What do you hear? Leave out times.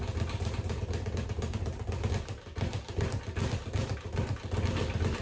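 A speed bag being punched continuously, the bag rebounding off its platform in a fast, unbroken rhythm of thuds.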